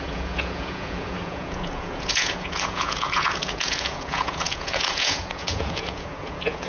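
A sheet of edible coloured paper bitten and chewed: a quick run of sharp, crisp crunches and crackles that starts a little under two and a half seconds in, lasts about three seconds and is loudest at its end.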